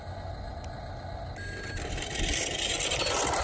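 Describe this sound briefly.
1:20-scale RC Mercedes-Benz Arocs truck running as it backs up over gravel.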